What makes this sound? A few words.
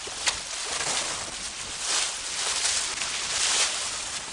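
bow wave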